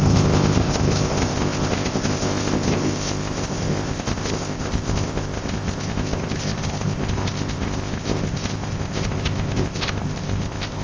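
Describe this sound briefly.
Motorcycle engine running at a steady cruise under heavy wind rush on a helmet camera.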